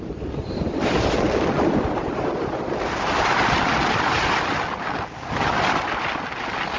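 Wind buffeting the microphone of a phone filming from a moving vehicle: a loud, rushing noise that swells about half a second in and is strongest around the middle.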